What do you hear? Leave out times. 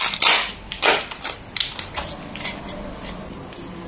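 Hard crab shell being cut and cracked open by hand: irregular sharp cracks, snips and crunches.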